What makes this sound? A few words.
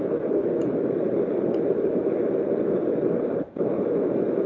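background noise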